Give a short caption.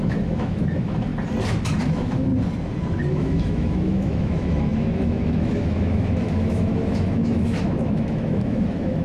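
Inside a ZiU-682G trolleybus under way.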